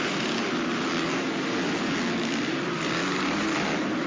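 Several small dirt bike engines running hard together in a loud, steady buzz as they race around an indoor arena track.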